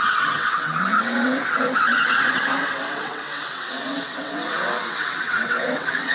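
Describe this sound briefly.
BMW M3's straight-six engine revving hard.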